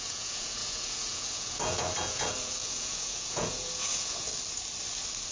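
Chopped onions and sliced mushrooms sizzling in oil in a stainless steel pot. About two seconds in come four quick metallic clinks against the pot, and one more a second later.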